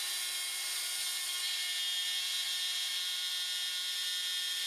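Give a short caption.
Proxxon mains-powered rotary drill running at high speed, about 20,000 RPM, in a pantograph engraver, its small cutter milling holes in a model locomotive chassis: a steady high-pitched whine.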